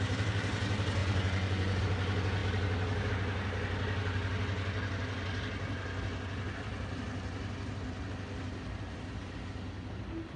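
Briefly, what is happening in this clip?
Canadian Pacific diesel freight locomotives passing with a deep, steady engine drone.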